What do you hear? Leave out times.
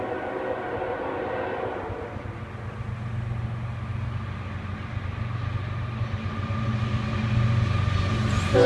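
Norfolk Southern diesel locomotive's air horn sounding for a grade crossing.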